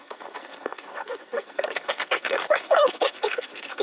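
Snow shovelling played back at five times speed: the shovel's scrapes and crunches in the snow come as a fast patter of short clicks. In the second half a man's exclamation, sped up to a high squeaky pitch, is the loudest sound.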